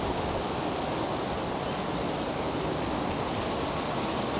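Steady outdoor background noise: an even hiss with no distinct events.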